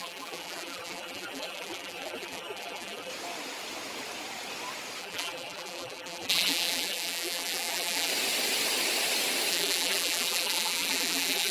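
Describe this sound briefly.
Shallow creek water rushing over rock as a steady hiss.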